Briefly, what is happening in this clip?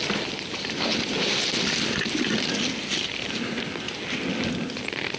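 Footsteps through forest undergrowth, with leafy branches brushing past and twigs and dry leaves crackling underfoot.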